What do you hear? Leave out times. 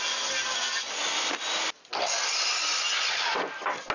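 Jobsite table saw ripping a board.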